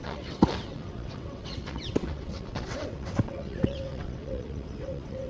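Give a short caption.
Tennis ball struck by rackets and bouncing on the clay court: several sharp knocks.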